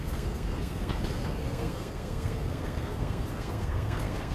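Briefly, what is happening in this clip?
R142 subway train standing in the station with its doors open, giving a steady low rumble with a few faint clicks.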